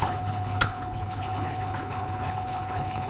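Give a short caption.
Cream pouring into a hot frying pan of chicken and mushrooms and bubbling faintly as it is stirred.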